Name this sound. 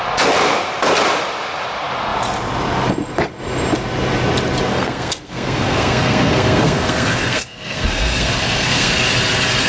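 pistol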